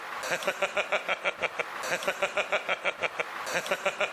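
A man laughing without stopping: long runs of quick, rhythmic 'ha' pulses, several a second, broken by short pauses.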